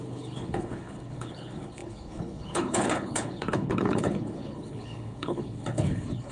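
Sheet-metal outer casing of a microwave oven being handled and worked loose: scraping, rattling and knocking of thin metal, with a sharp knock near the end.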